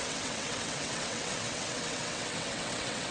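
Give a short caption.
Mountain-stream waterfall: white water pouring down a steep rocky cascade in a loud, steady, unbroken rush.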